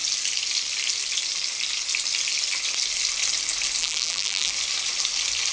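Chopped onions, a bay leaf and freshly added chopped tomatoes sizzling in hot oil in a frying pan: a steady crackling hiss.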